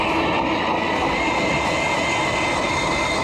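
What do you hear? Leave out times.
Battery-powered StrikeMaster electric ice auger drilling a hole in lake ice.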